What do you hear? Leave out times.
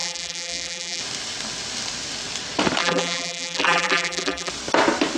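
Chopped vegetables sizzling as they are stir-fried in a frying pan, with a steady hiss and many sharp clacks and scrapes of a wooden spatula against the pan.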